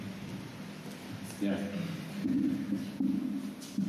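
Indistinct speech from a man close to a microphone, starting about one and a half seconds in, with a brief knock a little after three seconds.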